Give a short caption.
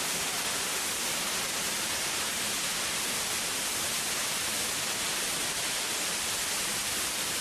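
Steady, loud, unbroken hiss of a diesel fire and pressurized spray in the enclosed engine room, with no distinct knocks, voices or changes.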